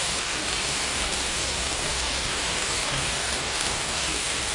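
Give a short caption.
Steady rain falling, an even hiss with a low rumble beneath it.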